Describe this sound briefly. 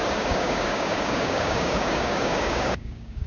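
Shallow river rushing over rocks.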